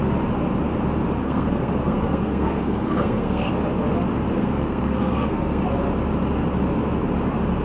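The Alizé shuttle boat's engine idling steadily while moored, a constant deep running sound.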